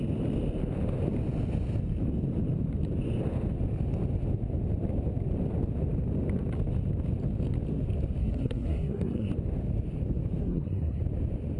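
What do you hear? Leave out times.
Wind buffeting an action camera's microphone while descending a ski slope at speed, mixed with the hiss and rumble of sliding over packed snow.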